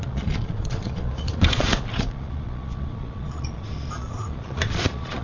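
Keys jangling and clicking as a backup key is worked in the key cylinder of a SMONET lever-handle smart lock, with a louder scrape about one and a half seconds in and a few more clicks near the end, over a steady low hum.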